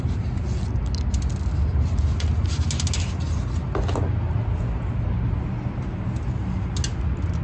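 Scattered light scrapes, taps and clicks of a small plastic nursery pot and crumbling soil as a maple sapling's root ball is slid out of the pot by hand, over a steady low rumble in the background.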